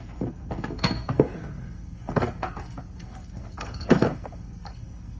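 Scattered metal clunks and knocks as a front CV drive axle is worked out of the steering knuckle and hub, the sharpest about three and a half seconds in.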